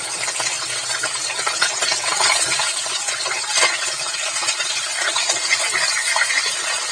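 Rohu fish pieces sizzling and crackling steadily in hot oil in a kadai, with a wooden spatula scraping in the pan as the pieces are turned over.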